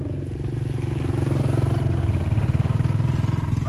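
Motorcycle engine running close by, its rapid low pulsing growing louder over a couple of seconds and then dropping off near the end.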